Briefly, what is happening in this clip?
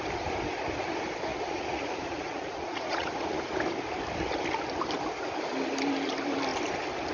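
Small waves of the shallow Sea of Azov sloshing and lapping: a steady watery rush with scattered short, sharper splashes.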